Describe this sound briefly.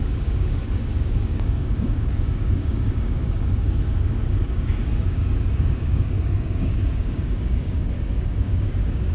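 SANY excavator's diesel engine running steadily at idle, heard from inside the cab. A faint high whine comes and goes a few times over it.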